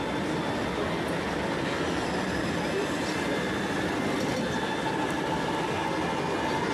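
Steady, dense rumbling hall noise with a faint steady tone, from radio-controlled scale trucks running in a busy exhibition hall.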